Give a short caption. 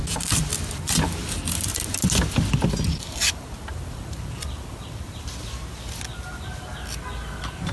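Vegetables handled in a perforated stainless steel colander.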